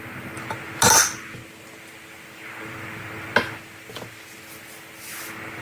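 Kitchen utensils being handled while measuring ingredients: a sharp click about half a second in and a second, lighter one about two and a half seconds later, over a faint steady hum.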